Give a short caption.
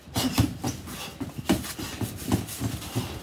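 Boxing gloves punching a duct-taped heavy bag, a steady stream of impacts in quick, irregular bunches. Sharp exhaled breaths come out with the punches.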